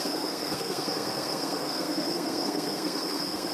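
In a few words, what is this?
cricket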